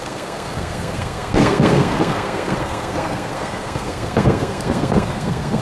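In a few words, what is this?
thunderstorm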